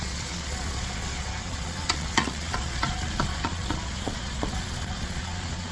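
Pork belly and onions sizzling in hot oil in a nonstick frying pan, fish sauce just poured in, while a wooden spatula stirs them. The spatula knocks against the pan in a run of sharp clicks from about one and a half to four and a half seconds in.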